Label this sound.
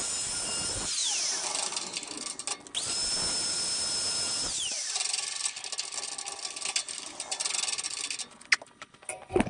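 angle grinder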